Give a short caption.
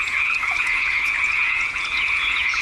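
A dense chorus of frogs croaking continuously in rapid pulses, with short higher-pitched calls standing out a few times.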